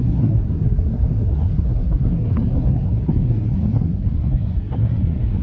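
Steady wind buffeting the microphone of a GoPro camera carried aloft on a kite line, a dense low rumble with faint irregular ticks.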